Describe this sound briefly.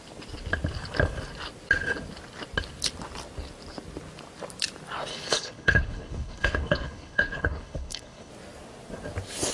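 Chewing and biting of stir-fried instant noodles, with scattered wet mouth clicks and the wooden spoon scraping and tapping on the plate.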